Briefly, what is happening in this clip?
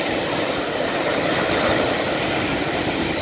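Surf on a sandy beach.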